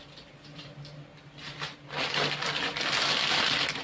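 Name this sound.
plastic bag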